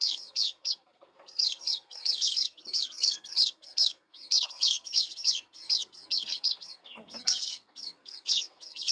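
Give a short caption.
A flock of white-eyes (pleci) twittering.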